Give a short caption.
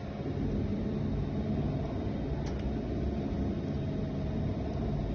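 Steady hum of factory machinery running, with a few light, sharp clicks.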